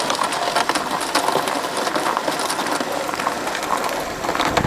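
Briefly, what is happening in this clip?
Footsteps crunching on snow-covered lake ice, a string of short irregular crunches.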